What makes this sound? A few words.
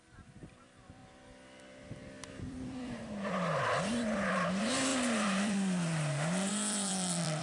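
rally car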